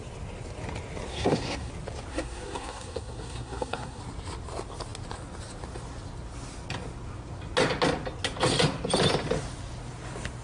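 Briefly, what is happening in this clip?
Scattered light clicks, scrapes and rustles of a plastic pet carrier being handled while a small owl is taken out of it.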